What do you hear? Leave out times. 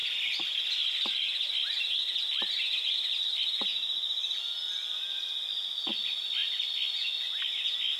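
Steady high-pitched insect drone in forest.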